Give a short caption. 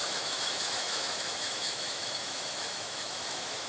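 Milk bottle plant's bottle-filling line running.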